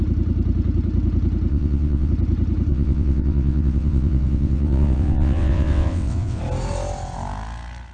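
Polaris RZR side-by-side's engine running steadily while driving over rough ground, heard from on board. Its note rises and falls a few times in the second half, then fades out just before the end.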